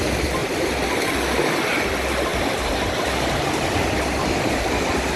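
Sea surf: waves breaking and washing in a steady rush, with uneven low rumble from wind on the microphone.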